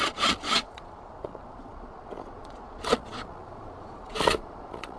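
Cordless drill-driver backing out the screws of a stainless courtesy light in short rasping bursts: four quick ones in the first second, then two more about 3 and 4.3 seconds in.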